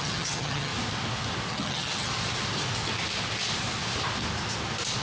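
Classroom room tone: a steady low hum with a few short, soft rustles or hisses scattered through it.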